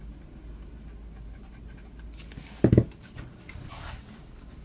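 Hands working paper and card, with faint rustling and scratching, and a short dull double knock about three seconds in as a plastic liquid glue bottle is set down on the table.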